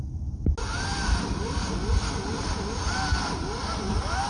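Gasoline chainsaw running at high throttle, its pitch rising and falling as it revs. It starts suddenly after a click just under a second in.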